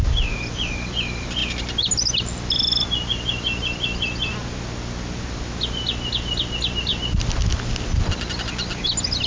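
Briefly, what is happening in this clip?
Rock wren singing: short phrases, each a quick run of the same note repeated several times, switching to a new phrase after each run.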